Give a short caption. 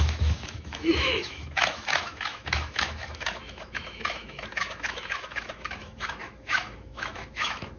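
Irregular quick scratchy ticks and taps of a cat's paws and claws and a play toy on a woven rug while the cat stalks and pounces.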